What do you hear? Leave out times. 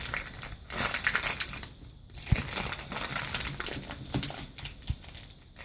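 Clear plastic bag crinkling and rustling in irregular bursts as small hands work a toy figure out of it.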